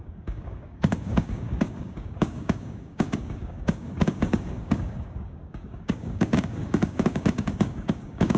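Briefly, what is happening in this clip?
Aerial firework shells launching and bursting in a rapid barrage.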